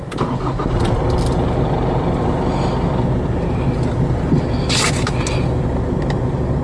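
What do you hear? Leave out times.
Mazda BT-50's 3.0-litre Isuzu 4JJ3-TCX four-cylinder turbodiesel starting, heard from inside the closed cab: a few clicks and a brief crank.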